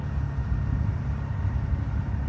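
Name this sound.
tractor engine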